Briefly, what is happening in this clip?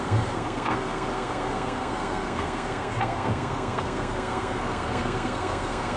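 Small electric motor and gearbox of a wired-remote toy tractor running steadily with a whine while its wheels dig at loose dirt.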